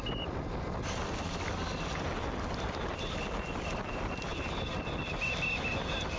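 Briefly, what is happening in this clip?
Steady wind noise rushing over the microphone of an action camera on a racing bicycle moving at race speed in a group of riders.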